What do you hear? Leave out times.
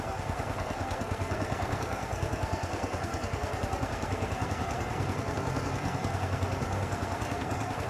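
Honda 13 hp single-cylinder petrol engine of a walk-behind tractor pulling a trailer uphill in fourth gear at minimum revs: running steadily with an even, fast beat, getting a little louder as it comes closer. It pulls the climb without bogging down or stalling.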